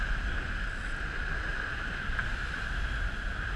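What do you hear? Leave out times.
Wind buffeting the microphone and water rushing and splashing past the hulls of a Dragonfly trimaran sailing fast in a 15–20 knot breeze: a steady rushing hiss over a low rumble.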